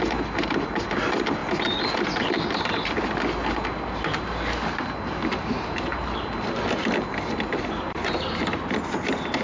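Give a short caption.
Screws being tightened by hand with a screwdriver into a plastic air intake cover in a car's engine bay: a run of small, irregular clicks and scrapes.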